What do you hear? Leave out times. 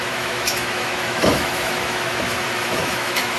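Scattered metallic clicks and clinks as a fender roller tool is fitted and adjusted on a car's wheel hub.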